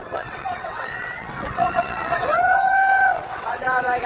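Voices calling out in drawn-out cries from riders on a moving fairground ride, with one long held cry about two and a half seconds in.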